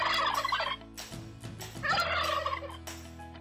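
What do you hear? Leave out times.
Domestic tom turkey gobbling.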